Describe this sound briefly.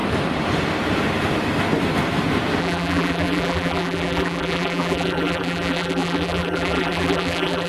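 Freight train of flat wagons loaded with steel rolling steadily past, a continuous rumble of wagon wheels on the rails with occasional clacks.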